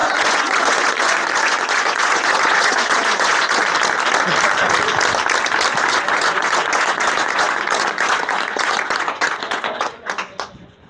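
A crowd applauding, with voices mixed in. The clapping thins out about nine and a half seconds in and has died away by eleven.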